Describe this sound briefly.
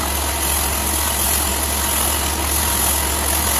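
Benchtop belt/disc sander running with a steady low motor hum, while a steel jointer knife clamped in a wooden jig is ground against the belt; the grinding hiss swells and fades as the knife is slid back and forth. The knife is being reground to a 35-degree primary bevel.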